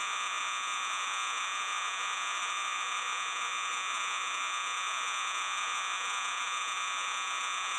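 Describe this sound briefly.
A steady, unchanging buzzing hiss from the recording itself, the same level throughout, with no game or crowd sound heard.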